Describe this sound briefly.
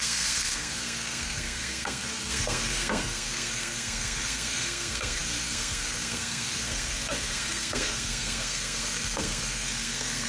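Chopped onions sizzling in hot oil in a nonstick pan while being stirred with a wooden spatula.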